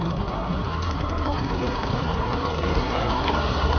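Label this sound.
car engine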